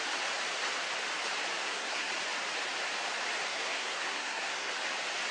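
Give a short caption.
A steady, even rushing noise with no breaks.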